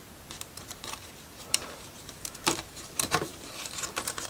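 Irregular light clicks and taps of thin laser-cut plywood model-kit parts being handled and shifted, sparse at first and coming more often in the second half.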